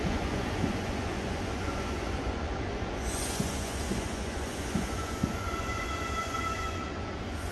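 A train running past on the line: a steady rumble with scattered wheel knocks. A thin, high wheel squeal comes in about five seconds in and fades near the end.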